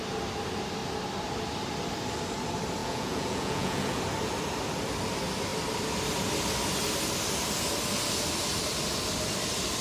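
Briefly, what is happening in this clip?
E4-series double-deck Shinkansen pulling out of a station and accelerating past.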